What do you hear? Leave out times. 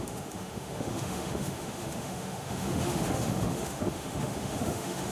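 Steady rushing of wind and churning, splashing sea water, with wind buffeting the microphone and faint sharp ticks now and then.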